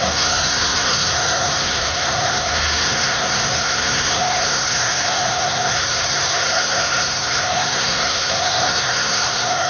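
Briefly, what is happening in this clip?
Handheld electric Multipro paint spray gun running with a steady high whine and hiss while spraying paint.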